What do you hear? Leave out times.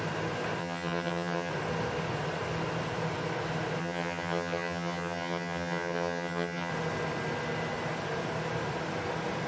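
Steady hum of a Fadal 3016 CNC vertical machining centre powered up and idling, its cooling fans and electrics running with several steady tones.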